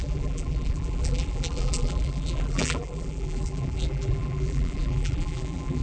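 Cabin noise inside an LNER Azuma high-speed train drawing slowly into a station: a steady low rumble with a faint steady hum, a few small clicks, and one sharp knock about two and a half seconds in.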